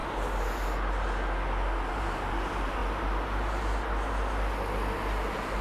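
Steady wind and road noise from a camera riding on a bicycle along a city bike lane, a constant low rumble with car traffic passing on the road alongside.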